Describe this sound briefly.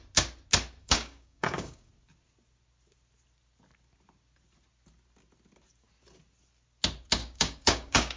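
Claw hammer driving glued walnut dowels into drilled holes in a maple segment set on a wooden block.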